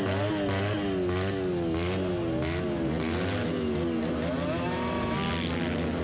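Several small gasoline pit-bike engines running together, throttles blipped so their pitch sweeps up and down unevenly over a steady low drone, with a sharper rev near the end.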